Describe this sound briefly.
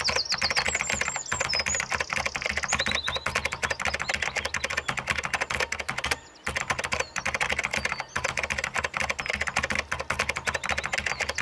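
Wild birds singing, with repeated high chirps and trills.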